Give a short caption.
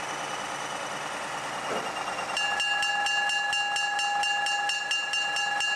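Budd Rail Diesel Cars rolling past close by on curved track, the steel wheels giving a steady high-pitched squeal against the rail over fast, even clicking.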